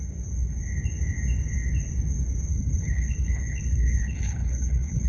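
Night insects: a steady, high-pitched cricket trill, with a second call chirping in short runs of three or four notes twice, over a low rumble.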